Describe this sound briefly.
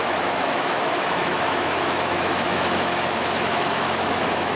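Train noise.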